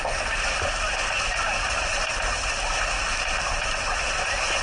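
Water rushing and hissing along the hull of a Laser 4000 sailing dinghy under way, with sharp splashes of spray now and then.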